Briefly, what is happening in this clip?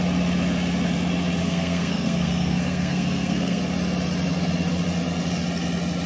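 Kubota L5018 tractor's diesel engine running steadily as it pulls a rotary tiller through a wet rice paddy.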